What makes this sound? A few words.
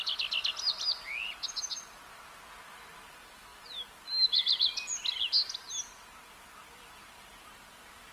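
common redstart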